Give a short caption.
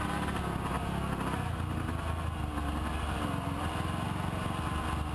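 Motorcycle engine running under way, its pitch rising and falling with the throttle throughout.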